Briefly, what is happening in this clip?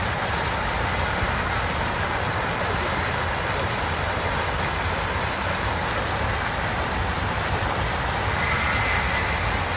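Jets of a decorative fountain spraying and splashing into its basin: a steady rush of falling water.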